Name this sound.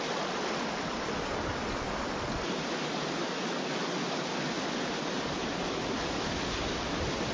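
rapids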